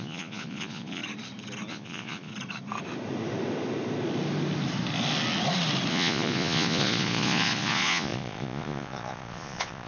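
Car engine running low and steady, heard from inside the cabin, with rapid rustling and clicking over it for the first few seconds. Then a hiss of street noise with indistinct voices, which changes abruptly about eight seconds in.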